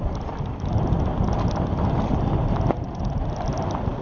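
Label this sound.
mountain bike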